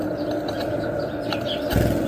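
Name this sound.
birds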